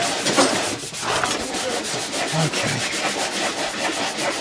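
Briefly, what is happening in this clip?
Sandpaper rubbing on wood: steady hand-sanding rasp on green-wood stool parts.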